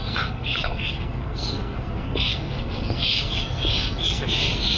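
Small birds chirping in the trees, a run of short high notes and calls, over a low steady background rumble.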